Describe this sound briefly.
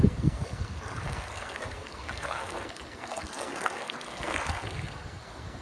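Shallow stream running over stones.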